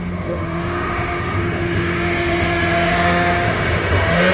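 Snowmobile engine running steadily. Near the end its pitch wavers with throttle blips and it grows louder.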